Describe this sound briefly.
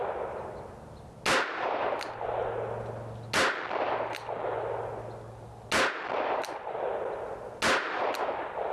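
Taurus Tracker 627 revolver with a ported 4-inch barrel firing .38 Special rounds in single action.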